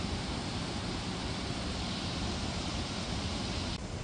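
Steady outdoor rushing noise with a heavy, uneven low rumble, changing abruptly about four seconds in.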